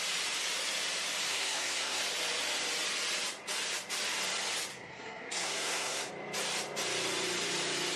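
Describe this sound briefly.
Compressed-air spray gun spraying paint onto a motorcycle wheel: a steady, loud hiss of air and atomised paint. It breaks off briefly a number of times.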